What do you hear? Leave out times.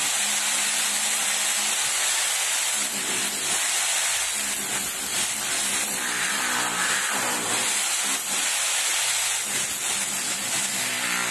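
INGCO 1500 W rotary hammer with a flat chisel bit running continuously, chipping concrete off a reinforced column.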